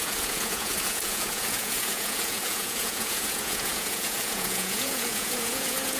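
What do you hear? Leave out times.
Electric irrigation water pump running steadily, its motor hum mixed with the rush of water from the outlet pipe.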